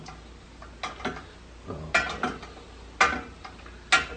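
About six sharp metallic clicks and knocks at uneven spacing, the later ones louder, from hands working the valves and fittings on basement water pipes beside a filter housing.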